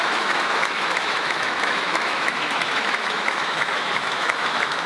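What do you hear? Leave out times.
Concert audience applauding, a dense, even clapping that holds steady without a break.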